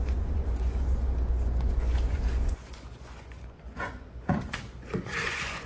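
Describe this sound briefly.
Large noni leaves being handled on a tabletop: a few soft knocks and a brief papery rustle as the stack is lifted.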